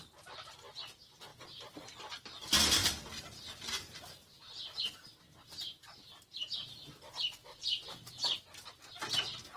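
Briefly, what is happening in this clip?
Keklik partridges (Alectoris) calling with rapidly repeated short notes while a male courts a hen, with several loud bursts of wing flapping.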